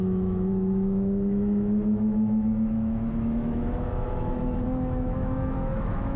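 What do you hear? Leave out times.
Spec3 BMW E36 race car's straight-six engine heard from inside the stripped cabin, pulling hard at racing speed.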